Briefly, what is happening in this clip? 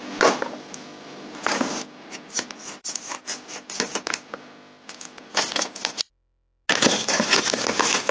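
A small handmade paper blind bag being handled and opened: paper crinkling and rustling in irregular bursts.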